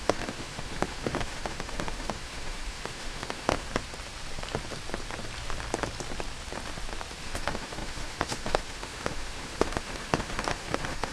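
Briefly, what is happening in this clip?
Steady rain falling, with large drops striking close by at irregular intervals over an even hiss.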